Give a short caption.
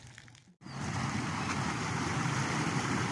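Muddy rainwater gushing steadily out of a narrow concrete channel into a street drain.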